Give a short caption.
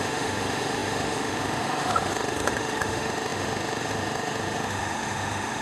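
Vacuum pump running steadily for suction filtration through a glass fritted funnel.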